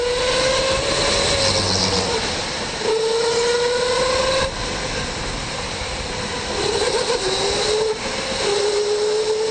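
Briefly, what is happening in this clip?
Electric go-kart motor whining under the driver, its pitch rising as the kart speeds up and breaking off each time the driver lifts for a corner, over rough tyre and track noise.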